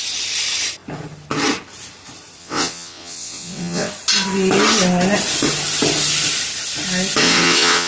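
Spiced pickle gravy sizzling in an aluminium pan as it is stirred with a spoon that scrapes against the pan, vinegar just added. A voice is heard briefly in between.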